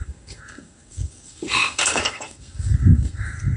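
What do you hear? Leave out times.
Crows cawing over and over, many short harsh calls in quick succession.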